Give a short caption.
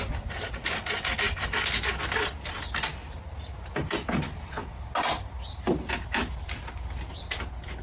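A power tool motor runs steadily.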